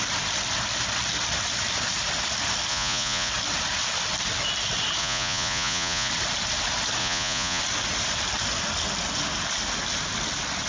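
Fountain water spilling over the rim of its basin and splashing steadily onto the surface below.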